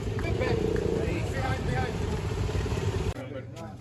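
Motorcycle engine idling, a loud low rumble with people's voices over it, which stops abruptly about three seconds in, leaving only quieter talk.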